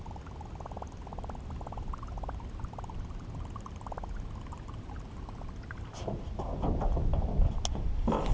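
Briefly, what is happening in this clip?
Lake water lapping and gurgling against an aluminium john boat, with wind on the microphone, while a baitcasting reel is wound in during a topwater retrieve.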